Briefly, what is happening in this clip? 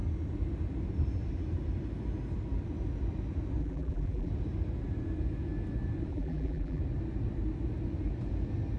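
Steady cabin noise of a jet airliner descending to land.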